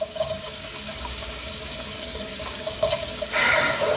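Bathroom sink faucet left running, a steady hiss of water, with a brief louder rush near the end.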